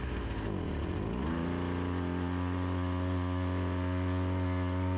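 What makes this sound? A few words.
brush cutter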